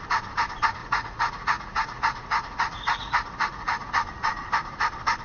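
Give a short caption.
A dog panting fast and rhythmically, played from a YouTube video through small computer speakers, so it has almost no low end.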